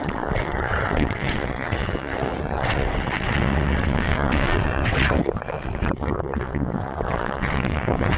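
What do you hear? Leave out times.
Ocean waves and whitewater rushing and splashing over a camera held at water level in the surf, loud and continuous with many sharp splashes.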